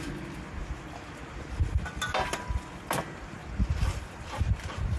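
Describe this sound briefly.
Whole raw chickens being handled and laid on a large flat metal pan, with a few sharp knocks and clinks against the metal over a low rumble of wind on the microphone.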